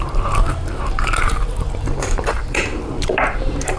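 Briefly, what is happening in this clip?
A man chewing mouthfuls of beef curry and rice eaten by hand, with a steady stream of irregular wet mouth clicks and smacks.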